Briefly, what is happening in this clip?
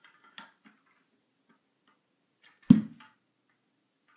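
Scattered clicks and knocks of a phone being handled and fitted onto a small old tripod.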